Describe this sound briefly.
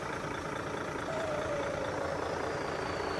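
Simulated diesel truck engine sound played by a large electric RC truck's onboard sound module, running steadily.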